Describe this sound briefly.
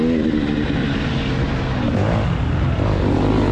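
Dirt bike engine revving up and down without pause as the rider works the throttle and shifts gears, heard close up from the rider's helmet.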